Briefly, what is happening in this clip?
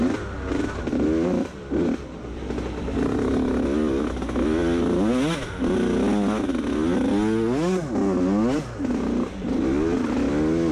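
Mini dirt bike's engine revving up and falling back again and again as it is ridden hard through deep mud, with knocks and clatter from the bike over the ruts.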